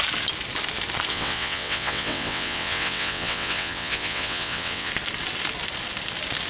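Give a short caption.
Two oiled whole herring sizzling on a grill grate over hot charcoal.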